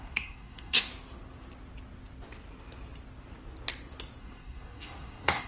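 Handling noise: a handful of sharp clicks and clacks, the loudest about half a second in and another near the end, over a faint steady hum.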